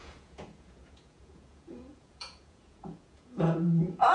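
A few faint clicks of a spoon against a ceramic bowl during a hush. Near the end there is a low hum from a voice, then loud wordless vocalising as a bowl of sandwich spread is tipped onto a man's hair.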